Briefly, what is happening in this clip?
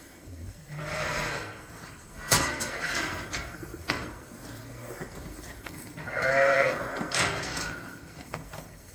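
Lambs bleating.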